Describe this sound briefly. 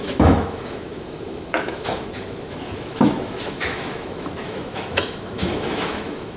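Handling of a Victor QL-A70 turntable and its clear acrylic dust cover: a series of separate clicks and knocks.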